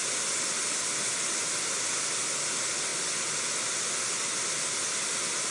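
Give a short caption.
Steady rushing of Brooks River rapids, water pouring over rocks in a constant, unbroken roar.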